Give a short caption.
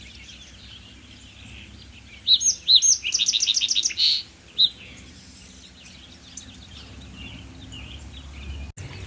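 Small wild songbirds chirping.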